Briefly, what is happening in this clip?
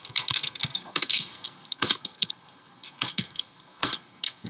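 Typing on a computer keyboard.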